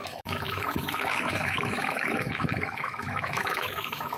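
A thick mustard and poppy-seed fish gravy bubbling at the boil in a kadai, a steady wet bubbling hiss that briefly drops out about half a second in, with a single click about a second in.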